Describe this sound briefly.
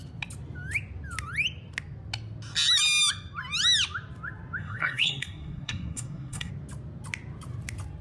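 Indian ringneck parakeet calling over and over: short, shrill, high-pitched squawks in quick runs, with a few brief pauses.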